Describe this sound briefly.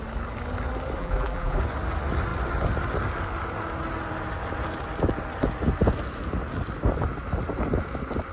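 Wind rushing over the microphone and tyre noise on wet asphalt as an electric unicycle rides along.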